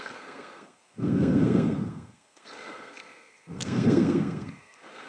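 A man breathing: two long breaths, one about a second in and another about three and a half seconds in.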